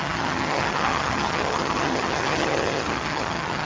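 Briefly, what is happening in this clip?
Street-watering truck running steadily while water sprays from its hose, an even hiss over the engine.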